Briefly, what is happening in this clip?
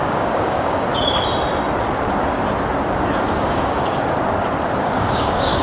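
Steady outdoor background noise with a distant horse trotting on the arena surface.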